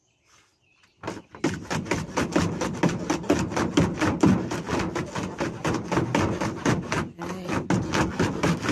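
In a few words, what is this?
dog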